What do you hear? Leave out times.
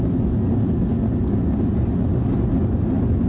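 Steady low roar inside the cabin of an Airbus A340-300 climbing after takeoff: its four CFM56 turbofan engines and the rush of air over the fuselage, even and unchanging.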